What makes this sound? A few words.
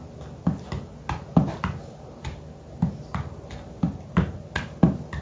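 clicks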